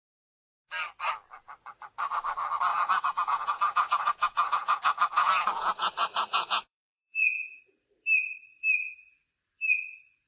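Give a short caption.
A run of different animal calls.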